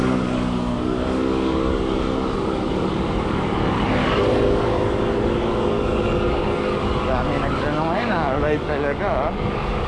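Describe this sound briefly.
Heavy wind rumble on the microphone while riding a road bike at speed.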